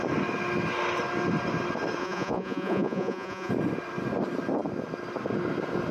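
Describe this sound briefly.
Diesel locomotive engine running with a steady drone.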